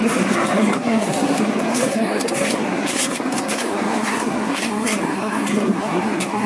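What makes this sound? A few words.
footsteps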